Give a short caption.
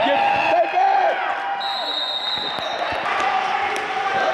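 A basketball game in a gym: the ball bouncing on the court and players' footfalls.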